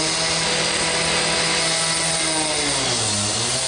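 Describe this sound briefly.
Small engine of a power tool running at high speed, its pitch dipping again and again as it takes load.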